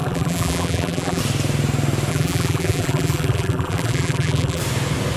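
A motor engine running steadily nearby, its low hum growing a little louder toward the middle and then fading out near the end.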